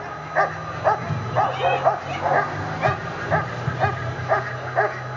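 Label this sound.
dog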